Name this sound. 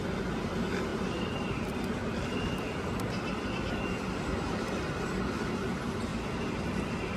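siren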